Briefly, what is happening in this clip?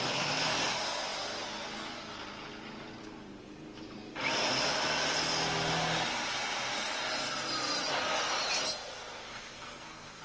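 Corded electric drill boring holes in a pair of TV stands, in two runs.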